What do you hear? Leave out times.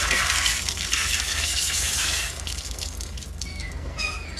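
Garden hose spray nozzle rinsing a freshly gutted whole vermilion snapper, the water spraying and splashing over the fish.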